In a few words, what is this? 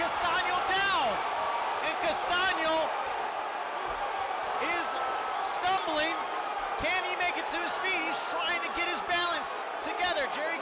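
crowd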